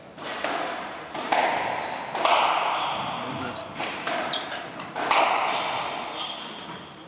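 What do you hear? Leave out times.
Squash rally.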